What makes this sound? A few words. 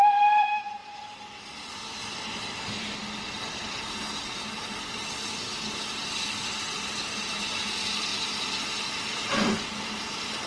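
steam locomotive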